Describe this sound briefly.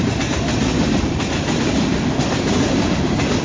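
Freight train of covered hopper cars rolling steadily past: a constant rumble of steel wheels on rail, with clicking as the wheels cross rail joints.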